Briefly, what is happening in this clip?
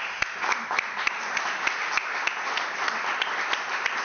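Audience applause.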